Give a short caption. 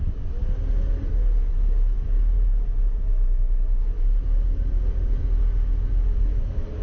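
The 8.9-litre five-cylinder Scania DC9 diesel of a 2008 Scania K230UB city bus heard from inside the cabin, idling with a steady low rumble.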